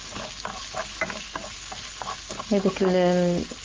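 A wooden spatula stirs diced aubergine, onion and tomato frying in oil in a granite-coated non-stick pan: a light, steady sizzle with frequent small scrapes and taps of the spatula against the pan. A woman's voice draws out a short word about three seconds in.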